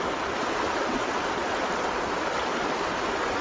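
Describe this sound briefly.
River water rushing over shallow rapids: a steady, even rush of flowing water.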